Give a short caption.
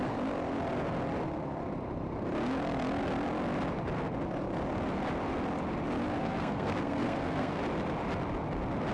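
Motocross bike engine revving hard, its pitch climbing and falling again and again.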